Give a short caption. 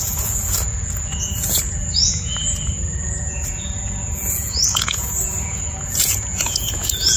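Outdoor ambience of insects droning on one steady high note, with short falling bird chirps here and there. A few sharp clicks stand out.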